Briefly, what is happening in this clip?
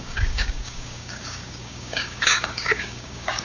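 Sticker sheet and planner pages being handled: a few faint, scattered rustles and crinkles of paper.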